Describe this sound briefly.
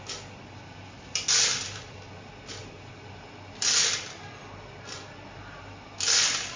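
Tablets tumbling inside the rotating clear drum of a Copley FR-1000 friability tester turning at 25 rpm.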